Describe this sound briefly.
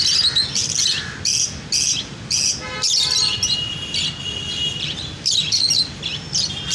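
A flock of caged lovebirds chirping and chattering, with several loud bursts of shrill, rapid chatter.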